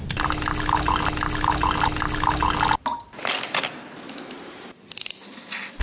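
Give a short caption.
A key clicking in a door-lock cylinder.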